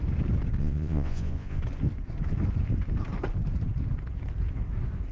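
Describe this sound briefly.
Mountain bike riding down a trail: strong wind noise on the microphone over a steady rumble from the tyres.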